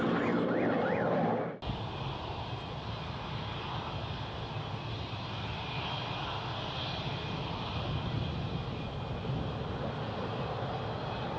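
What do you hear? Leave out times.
Twin-engine F/A-18 fighter jet flying past loudly.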